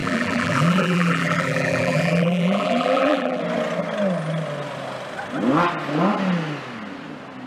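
Lamborghini Aventador SV's V12 revving as the car pulls away, its pitch climbing and dropping several times. About six seconds in come two quick, sharp revs, then the sound fades.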